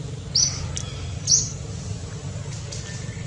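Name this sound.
animal chirp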